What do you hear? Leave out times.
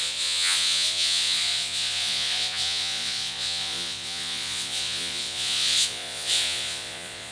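Compressed-air spray gun with a suction-feed cup hissing as it sprays paint onto a fibreglass boat hull.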